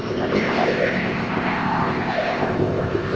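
A motor vehicle passing by: its engine noise swells about half a second in and fades towards the end.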